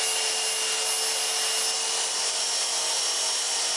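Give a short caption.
Electric belt sander spinning up and running with a steady whine while the butt end of an antler knife handle is ground against the belt, rounding off its edges.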